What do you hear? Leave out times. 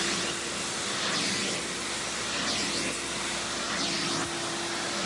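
Hoover Dial-A-Matic U6039 clean-air upright vacuum running in tool mode, a steady motor whine with air rushing through the hose.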